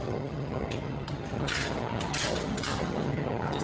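Steady background noise of a large store's showroom, with several short, sharp hissing clicks in the second half.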